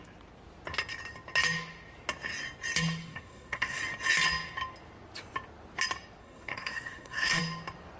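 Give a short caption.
Hand post driver pounding a steel T-post into the ground.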